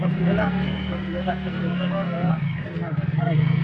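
A man speaking over the steady hum of a motor vehicle engine running close by, its pitch dipping a little past the middle and rising again near the end.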